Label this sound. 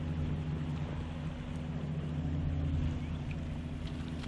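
motorboat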